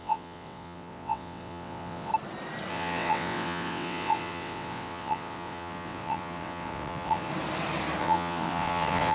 Ave, New York, NY, USA - Wait, audible crosswalk signal
An audible crosswalk signal, NYC.